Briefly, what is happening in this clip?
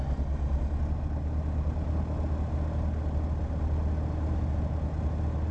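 Light aircraft's piston engine running steadily at low power, heard from inside the cockpit.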